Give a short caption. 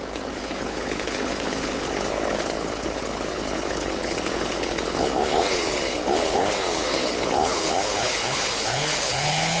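Two-stroke chainsaw running at full throttle.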